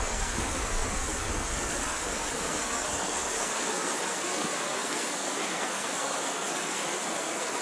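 A shallow stream rushing and splashing down between boulders in a small cascade, a steady, even rush of water.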